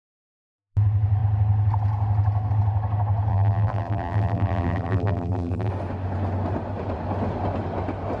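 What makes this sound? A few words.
train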